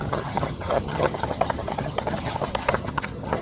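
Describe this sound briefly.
Wire balloon whisk beating pancake batter in a stainless steel bowl.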